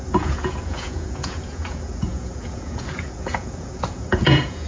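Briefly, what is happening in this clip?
A wooden spoon and a wooden fork stir and toss seasoned raw goat meat in a glass bowl, giving scattered clicks and knocks of wood against glass.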